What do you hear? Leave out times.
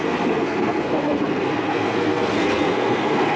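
JR 205 series electric commuter train (KRL) running along a station platform as it comes in. A steady, loud rumble of wheels on rail, with a faint steady whine above it.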